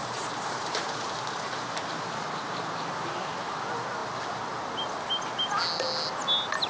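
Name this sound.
outdoor ambience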